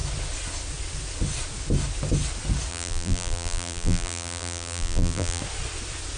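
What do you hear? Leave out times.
Dry-erase marker writing on a whiteboard: a string of short, irregular strokes as the letters are drawn, over a steady low hum.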